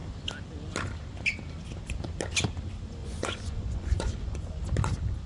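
Pickleball rally: paddles striking the hollow plastic ball in a string of sharp, irregular pops, about a dozen, with the ball's bounces on the hard court among them. Wind rumbles low on the microphone.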